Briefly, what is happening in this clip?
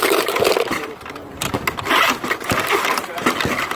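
Voices talking in the background, with many short clicks, knocks and rattles of hands working wire and tools on a wiring board.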